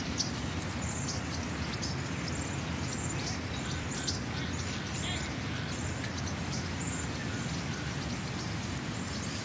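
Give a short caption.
Outdoor town ambience: a steady low rumble of background noise with short, high bird chirps repeating through it.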